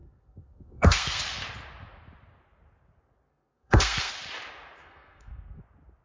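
Two rifle shots from a 5.56 carbine, about three seconds apart, each followed by an echo that fades out over a second or two. This is slow aimed fire, shooting a group to zero the rifle at 50 yards.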